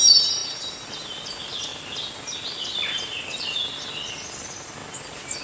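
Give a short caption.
Small birds singing and calling in short whistled phrases.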